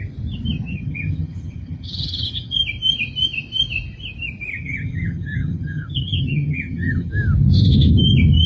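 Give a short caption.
Common iora calling in bright whistled notes.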